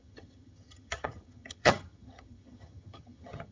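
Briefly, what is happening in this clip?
Small plastic clicks and taps of a scale-model truck hood being worked on its scratch-built hinges and latch.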